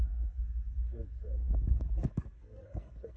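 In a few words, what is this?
speech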